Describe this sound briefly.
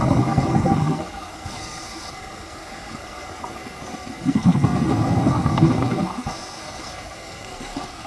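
Underwater breathing.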